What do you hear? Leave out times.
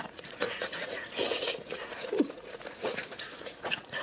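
Close-miked eating of glossy braised meat: wet chewing, lip smacks and slurps, irregular and almost continuous.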